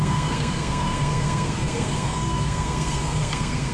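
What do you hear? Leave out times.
City bus in motion, heard from inside the cabin: a steady drone from the bus's drive and rolling noise.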